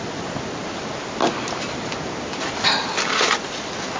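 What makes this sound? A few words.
paint bottle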